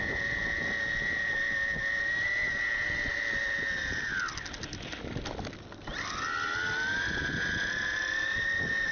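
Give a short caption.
Electric bike's Astroflight RC motor and pulley reduction drive whining at a steady high pitch under power, over wind and rolling noise.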